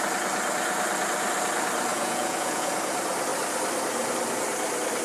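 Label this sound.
diesel engine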